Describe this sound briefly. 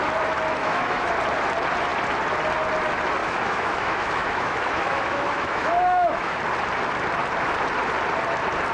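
Large theatre audience applauding steadily.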